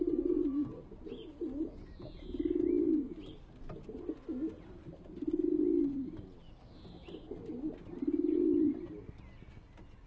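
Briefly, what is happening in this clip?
Homing pigeons cooing.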